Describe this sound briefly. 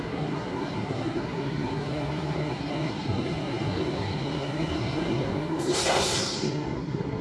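Meridian Stadler FLIRT electric multiple unit rolling slowly past, its traction equipment giving a steady whine over the rumble of the wheels on the rails.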